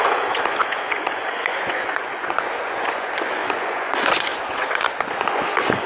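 Footsteps on a loose stony path, sharp clicks of stones under the feet about two a second, over a faint steady hiss.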